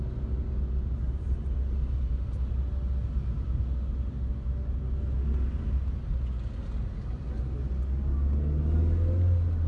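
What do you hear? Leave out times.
Car engine and road noise heard from inside the cabin while driving slowly: a steady low rumble.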